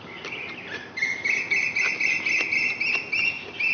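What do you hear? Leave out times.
Crisp crunching bites as raw bitter gourd is eaten, under a bird calling: short chirps.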